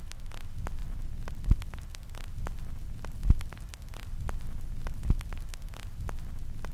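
Intro soundtrack effect: a low rumbling drone with a deep thud about every two seconds, under a steady crackle of clicks like an old film reel.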